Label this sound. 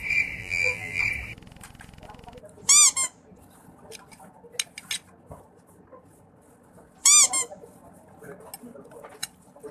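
chirping and utensils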